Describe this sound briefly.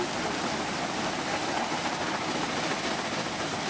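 Belt-driven threshing machine running while oat bundles are fed into it: a loud, steady rushing noise without a break.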